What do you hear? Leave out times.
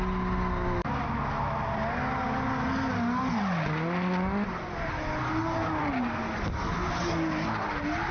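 A drift car's engine revving hard, its pitch climbing and dropping again and again as the car slides through corners, with tyres squealing. It is heard from inside the car's cabin for most of the time.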